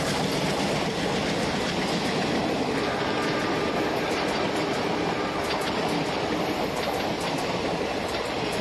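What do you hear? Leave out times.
Indian Railways passenger coaches rolling past at speed, a steady rumble and clatter of wheels over the rail joints.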